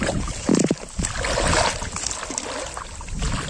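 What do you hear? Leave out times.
Splashing and sloshing of pond water as a person wades through it, coming in irregular bursts.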